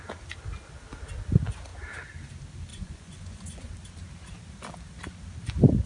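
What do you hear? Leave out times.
Footsteps on a paved driveway: a few irregular scuffs and thumps over a steady low rumble.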